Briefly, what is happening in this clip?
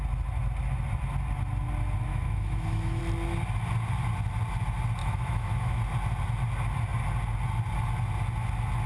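Car at speed on a race circuit, heard from a low-mounted onboard camera: heavy wind and road rumble, with the engine's note faintly rising several times as it accelerates through the gears.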